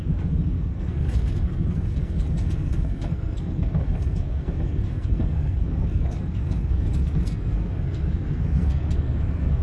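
Steady low rumble of a car driving slowly on an unpaved sand road, heard from inside the cab, with light scattered ticks.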